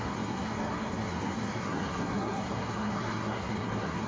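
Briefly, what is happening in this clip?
Diesel engines of heavy earthmoving machines, a hydraulic excavator and bulldozers, running with a steady low drone. A few brief knocks stand out.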